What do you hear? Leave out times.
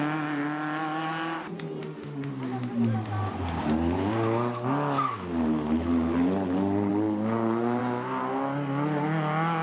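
Peugeot 309 GTI16 rally car's four-cylinder engine revving hard and dropping back again and again through gear changes and braking, in several separate passes that change abruptly.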